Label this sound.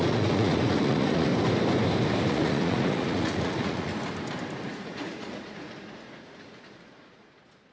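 train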